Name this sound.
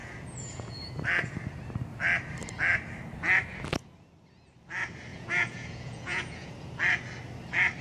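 duck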